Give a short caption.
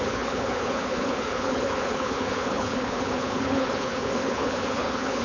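A secondary swarm of honey bees buzzing in a steady, many-toned hum as the swarm settles onto the frames of an open hive box.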